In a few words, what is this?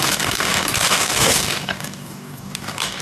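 food pieces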